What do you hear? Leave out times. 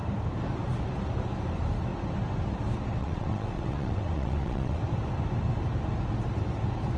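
Steady road and engine noise heard inside a car cruising at freeway speed, a constant low rumble that does not change.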